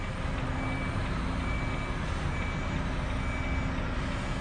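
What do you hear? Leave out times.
Heavy truck idling with a steady low rumble, heard from inside the cab.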